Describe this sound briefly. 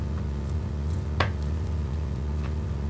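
A metal utensil scraping and tapping as thick mashed plantain dough is scooped from a metal bowl and spread in a baking pan. It makes scattered soft clicks and knocks.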